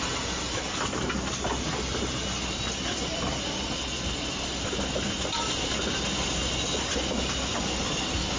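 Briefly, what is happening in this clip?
Automated rotor assembly machinery running: a steady hissing din over a low hum, with a few sharp mechanical clicks scattered through.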